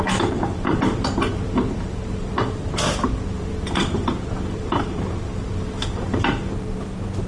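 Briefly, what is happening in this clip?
Irregular metal clicks, clinks and taps as a heavy steel padlock and hand tools are handled, over a faint steady hum.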